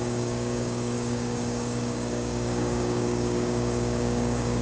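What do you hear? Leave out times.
Steady electrical mains hum over a faint hiss, with no programme sound.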